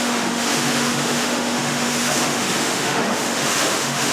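Small boat's motor running at a steady pitch under way, with an even rush of water and wind noise over it.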